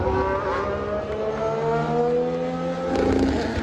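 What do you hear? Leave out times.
Formula 1 car's turbocharged V6 hybrid engine at high revs as the car accelerates past.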